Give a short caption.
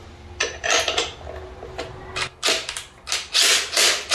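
Cordless DeWalt driver run in short bursts, spinning in the bolts of a fan drive mount.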